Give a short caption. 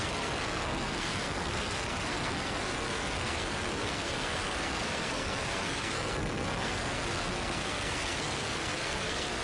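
Loud, steady rush of wind over the microphone of a camera carried on a mountain bike speeding downhill over snow, with no breaks.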